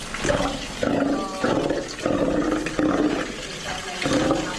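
A Steller sea lion roaring in a run of about six short, pitched calls, each about half a second long, with a pause shortly before the last one.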